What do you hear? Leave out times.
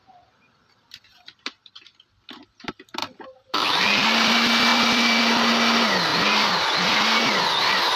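A few light clicks.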